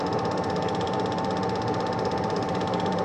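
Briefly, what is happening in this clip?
Super 8 film projector running steadily: the even whirr and rapid clatter of its film-advance mechanism, with a constant high tone.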